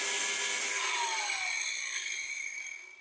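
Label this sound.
angle grinder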